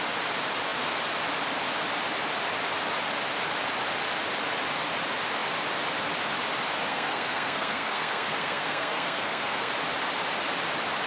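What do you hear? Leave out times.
Steady, even rushing hiss with no pauses or separate sounds, of the kind made by running water or rain.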